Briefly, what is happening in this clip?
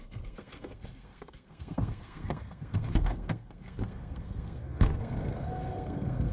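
Clicks and knocks of someone getting out of a parked van: handling in the cab.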